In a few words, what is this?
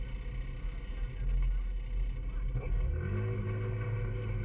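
go-kart engine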